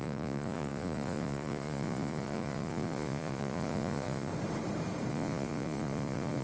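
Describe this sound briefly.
Steady rush of air over the onboard camera of a ParkZone Spitfire RC model in flight, with the hum of its electric motor and propeller faintly underneath, wavering in pitch.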